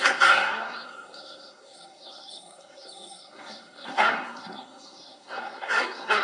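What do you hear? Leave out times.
Small birds chirping.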